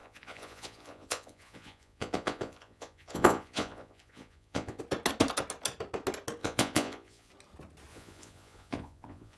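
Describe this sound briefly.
Metal hand tools and moped parts clicking and clinking during assembly.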